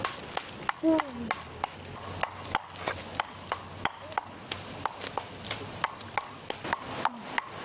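Wooden pestle pounding dried chillies and garlic in a mortar: sharp, evenly spaced knocks, about three a second.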